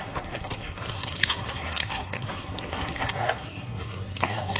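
Hands washing raw squid in a large metal basin of water: irregular small splashes, drips and trickles as the squid are swished and lifted out.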